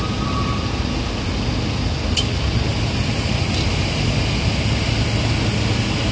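Low, steady drone of a large ferry's engines as it manoeuvres in to berth, heard over open-air background noise.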